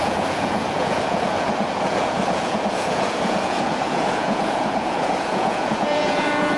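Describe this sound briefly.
EMD GT18L-2 diesel locomotive and its train approaching and passing.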